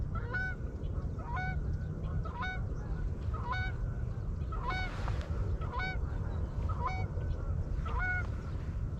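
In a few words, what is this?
goose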